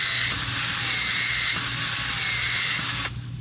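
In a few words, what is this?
expansion tool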